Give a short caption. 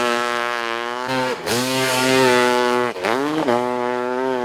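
Snow bike engine revving hard, its pitch climbing and falling with the throttle.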